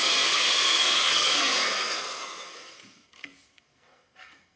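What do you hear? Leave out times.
Electric hand mixer running at speed in a glass bowl.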